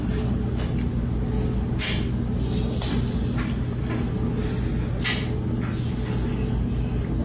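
A person chewing a mouthful of peach pie cookie, with a few sharp lip smacks, over a steady low hum.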